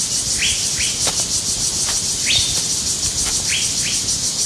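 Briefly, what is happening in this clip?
Tropical forest ambience: a steady, rapidly pulsing high-pitched insect chorus, with about half a dozen short rising bird chirps scattered through it.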